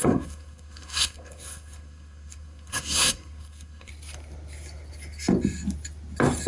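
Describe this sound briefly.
Wooden strap cutter drawn along a leather strip, its blade slicing it lengthwise in three scraping pulls. Clicks and knocks from setting and handling the tool come before the pulls, and a sharp knock ends the last one.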